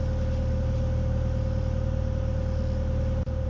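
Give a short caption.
Excavator's diesel engine running steadily with a constant high whine, picked up by a camera mounted on the machine, so the sound is rattly.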